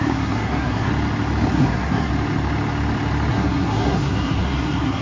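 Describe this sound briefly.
Tractor engine running steadily under load as it drives a Dasmesh paddy thresher through its PTO, the threshing drum whirring along with it while paddy is fed in. A couple of brief knocks stand out.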